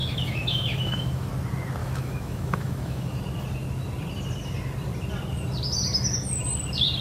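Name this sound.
songbird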